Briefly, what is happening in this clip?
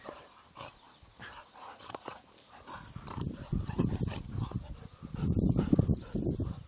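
Two dogs play-fighting.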